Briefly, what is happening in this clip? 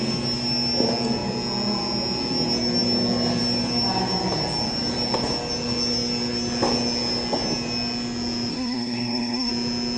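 A steady hum with a thin high whine above it, the lower hum dropping out briefly a few times, with a few faint clicks.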